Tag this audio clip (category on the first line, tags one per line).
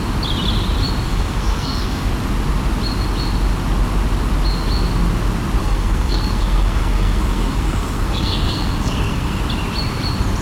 Soundscapes > Nature
soundscape
alice-holt-forest
phenological-recording
sound-installation
modified-soundscape
field-recording
nature
artistic-intervention
natural-soundscape
data-to-sound
raspberry-pi
weather-data
Dendrophone